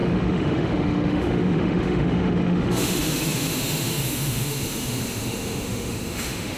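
MBTA Blue Line subway train standing at the platform with its equipment giving a steady low hum that slowly fades. A little over two and a half seconds in, a loud air hiss starts suddenly and cuts off sharply about three and a half seconds later, as the train switches its traction power between third rail and overhead wire.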